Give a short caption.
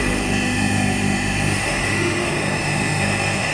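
Cessna 208 Caravan's Pratt & Whitney PT6A turboprop running at low power on the ground, a steady high turbine whine over the low drone of the propeller.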